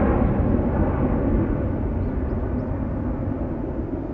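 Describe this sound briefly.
Jet engines of an Airbus A330-300, General Electric CF6-80E1 turbofans, at takeoff/climb thrust as the airliner climbs away, fading steadily; the higher part of the engine noise dies away first, leaving a low rumble.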